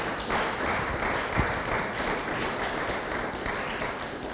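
Congregation applauding steadily.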